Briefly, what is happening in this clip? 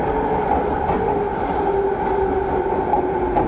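Running noise of an E217-series EMU motor car (MoHa E216) heard inside the car: a steady rumble of wheels on the rails.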